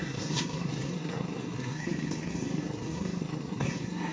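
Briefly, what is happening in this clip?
An engine running steadily.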